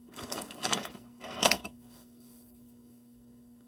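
Toy trains clattering as they are pushed by hand over plastic track: a few short rattles in the first two seconds, the last one the loudest, then only a faint steady hum.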